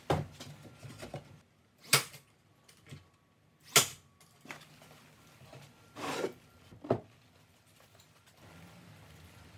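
Five or so wooden knocks and clunks of plywood panels being handled and set against one another. The two loudest come about two and four seconds in.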